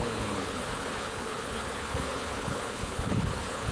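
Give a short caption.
Honeybees of a strong colony humming in a dense cloud at the hive entrances: a steady buzz of many wings during busy spring flight.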